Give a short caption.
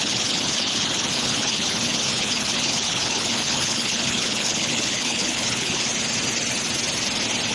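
Manufactured-sand washing plant running: screw sand washer, vibrating dewatering screen and belt conveyors making a steady mechanical din with a hiss of water and wet sand.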